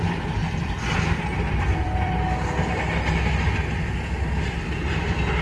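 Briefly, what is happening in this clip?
Freight train of TTX boxcars rolling past, a steady low rumble of car wheels on the rails.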